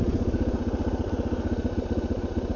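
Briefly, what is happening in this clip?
Suzuki DR650's single-cylinder engine running under way at a steady cruise, its exhaust beat pulsing evenly.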